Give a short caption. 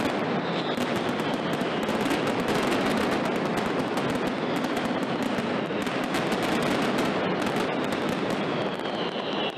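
Mascletà: strings of firecrackers going off in a dense, unbroken crackle of rapid bangs, with a few falling whistles.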